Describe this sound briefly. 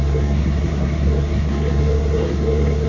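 Interior sound of a 1985 Mercedes-Benz O305 city bus under way: a steady diesel engine and drivetrain rumble with a whine that shifts in pitch, dropping a little and later rising again as the bus changes speed.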